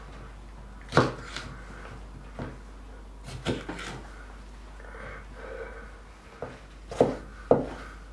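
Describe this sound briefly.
Kitchen knife chopping bell pepper on a wooden cutting board.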